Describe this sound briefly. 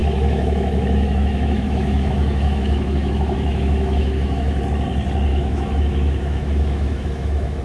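A large engine running steadily at a constant pitch, with a loud, deep hum.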